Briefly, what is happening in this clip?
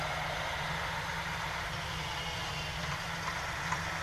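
Claas Jaguar self-propelled forage harvester running, a steady engine and machinery rumble.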